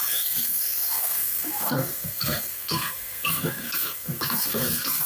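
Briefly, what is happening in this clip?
Metal spatula and ladle scraping and clanking against a steel wok while pork belly and yard-long beans in red curry paste are stir-fried, over a steady sizzle.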